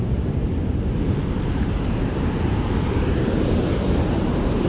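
Steady rush of river water pouring through a dam's outlet gates and churning white below the spillway.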